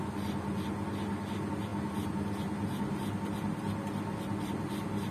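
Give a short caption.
Paintbrush bristles brushing across paper in repeated short strokes, faint over a steady background hum.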